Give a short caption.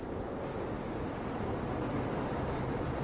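Steady rush of ocean surf mixed with wind buffeting the microphone.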